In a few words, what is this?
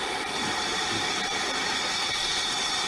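steam locomotive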